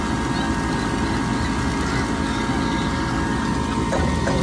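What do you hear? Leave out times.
Gas furnace giving off a steady mechanical hum with a few fixed tones, while a draft inducer that is probably not starting is tested on a no-heat call with an open pressure switch.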